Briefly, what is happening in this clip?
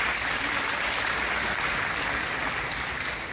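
Audience applauding.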